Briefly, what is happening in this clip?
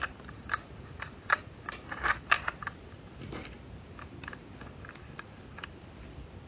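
Handling of a plastic toy makeup palette: scattered sharp clicks and taps of the plastic case, and a few stretches of scraping as makeup is scraped out with a small plastic spatula.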